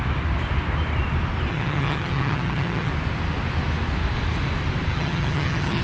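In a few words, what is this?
traffic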